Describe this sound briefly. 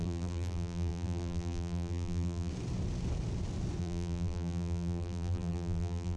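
Heavy rain falling on a moving vehicle's roof and windshield, heard from inside the cab over a steady low rumble of engine and tyres on the wet road.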